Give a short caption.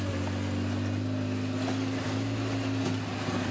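Side-by-side UTV engine running steadily from inside the open cab, its pitch dipping and rising a little with the throttle, over the noise of the ride.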